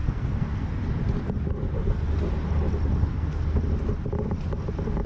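Wind buffeting the microphone: a loud, rough low rumble, with a steadier low drone for a couple of seconds in the middle.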